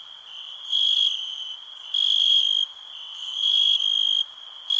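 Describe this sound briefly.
Night-time ambience.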